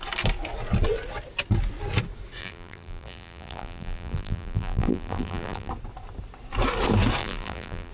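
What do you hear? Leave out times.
Rustling of bedding and clothing, with scrapes and several bumps and knocks, as someone moves about and packs up inside a car's cabin.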